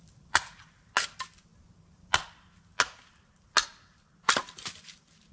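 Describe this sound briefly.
Hatchet splitting firewood into kindling.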